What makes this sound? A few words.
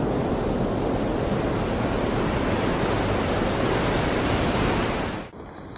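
noise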